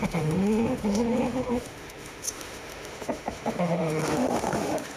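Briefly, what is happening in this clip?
A flock of chickens clucking softly while foraging, in two spells of calls with a quiet pause between, and a few light clicks scattered through.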